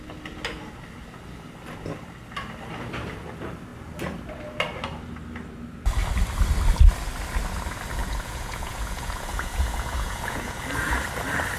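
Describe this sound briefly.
Plantain pieces frying in hot oil in a small pot, bubbling and sizzling, with a spoon tapping and scraping as they are turned.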